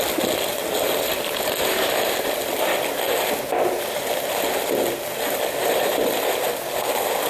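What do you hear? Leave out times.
Clear plastic packaging bag crinkling and rustling on and off as it is torn open and pulled off a hydration bladder, with sharper crackles now and then.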